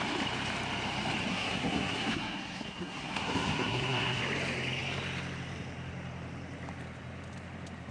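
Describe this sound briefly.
Open-top jeep's engine running as it drives through a shallow river, with water splashing and churning around its wheels.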